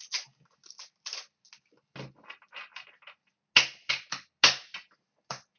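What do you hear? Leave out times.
Foil trading-card pack wrappers crinkling and cards clicking against a glass counter as they are gathered and sorted, in short irregular crackles.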